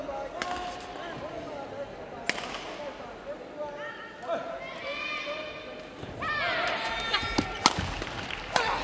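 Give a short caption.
Badminton rally on an indoor court.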